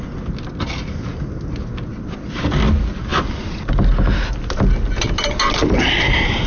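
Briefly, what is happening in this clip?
Climbing and handling noises.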